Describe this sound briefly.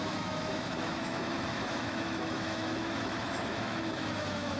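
Diesel engine of a three-axle all-terrain mobile crane running as the crane drives slowly, a steady mechanical noise with a whine that wavers slightly in pitch.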